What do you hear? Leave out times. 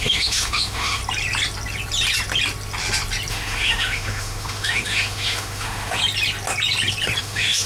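Husky chewing a hard dog chew treat: irregular crunching, crackling and sharp clicks as its teeth work the chew, over a steady low hum.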